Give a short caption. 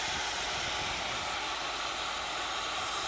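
Electric drill press running with a steady, loud whir while drilling rivet holes in a truck brake lining.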